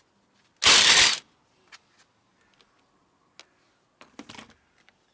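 A cordless impact wrench hammers in one short burst of about half a second, undoing a copper-greased bolt from the front hub's drive flange on a Classic Mini. A few light clicks and a brief clatter follow, nearer the end.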